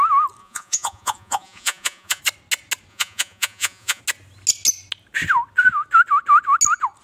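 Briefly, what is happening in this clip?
Fischer's lovebirds calling.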